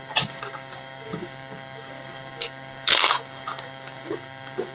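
Fried papad crackling once, loud and brief, about three seconds in, among small clicks of hand-eating and chewing from steel plates, over a steady electrical hum.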